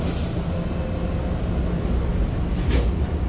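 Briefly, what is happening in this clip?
Bombardier T1 subway train running, heard from on board.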